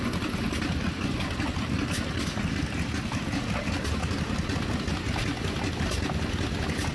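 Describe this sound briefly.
Antique stationary gas engines running at idle, a steady stream of exhaust pops and mechanical clatter.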